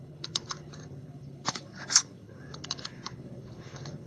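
Irregular sharp metal clicks and taps of tools and engine parts being handled and fitted on a small motorcycle engine, over a steady low hum.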